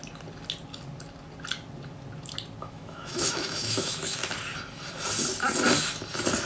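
Close-miked mouth sounds of eating homemade ice cream with a thick crisp coating: a few small clicks, then, from about three seconds in, two spells of biting and wet chewing.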